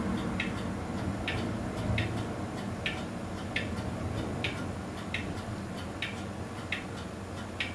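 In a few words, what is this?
ticking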